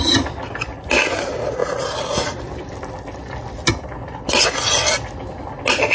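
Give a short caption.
A spoon scraping and clinking inside a stainless steel saucepan as ramen noodles are scooped out into a bowl.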